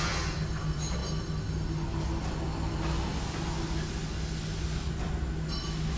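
Steady low mechanical rumble with a constant droning hum, and a brief hiss about half a second in.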